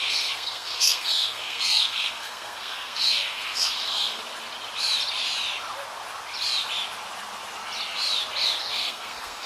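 Birds chirping in short bursts of high notes that recur every second or so, over a steady hiss.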